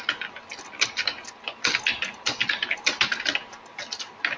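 Typing on a computer keyboard: a quick, irregular run of key clicks with a couple of short pauses.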